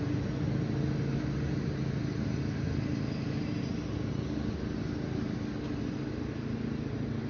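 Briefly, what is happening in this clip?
PKP Intercity SU42 diesel locomotive pulling a passenger train away from the platform.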